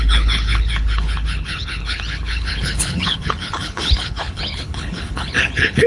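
Birds chirping faintly in short high calls over a low wind rumble on the microphone; a man's voice starts near the end.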